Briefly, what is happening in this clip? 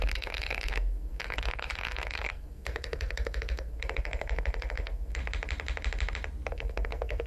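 Typing on a compact 65% mechanical keyboard with tactile switches: fast, dense keystrokes.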